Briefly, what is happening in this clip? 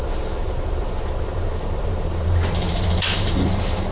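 Small electric water pump running steadily, pushing water through the circuit.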